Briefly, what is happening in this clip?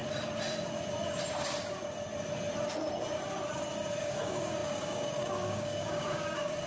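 A steady high whine, like a machine running, continues throughout over workshop background noise.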